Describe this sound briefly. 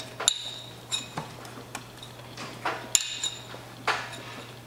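Aluminium cylinder head of a Honda CRF250R engine being worked down over the cylinder studs and seated on the cylinder: irregular metal clinks and knocks.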